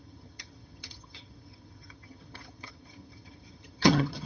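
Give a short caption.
Small clicks and light taps from acrylic paint tubes and their plastic caps being handled and squeezed over a plastic palette.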